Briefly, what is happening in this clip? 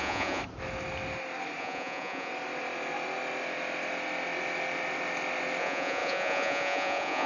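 Sports car engine running close by, its pitch rising and falling in slow swells as it is revved.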